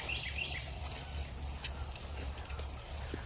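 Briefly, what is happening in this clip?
Steady high-pitched insect chorus in grassy pasture over a faint low rumble.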